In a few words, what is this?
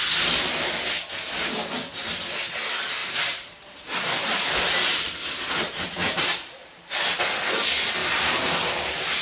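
scraping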